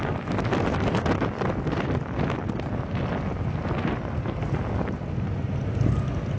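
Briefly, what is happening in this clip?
Cruiser motorcycle engine running steadily at road speed, heard from the rider's own bike, with wind rushing over the microphone.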